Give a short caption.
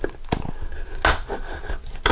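A razor-blade scraper scoring the paint along the edge of a painted door's window-frame trim, in a long run of short scratching strokes. The scoring breaks the paint seal so the frame can be loosened.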